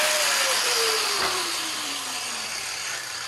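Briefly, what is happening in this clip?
Handheld power tool cutting a hole in a car kick panel.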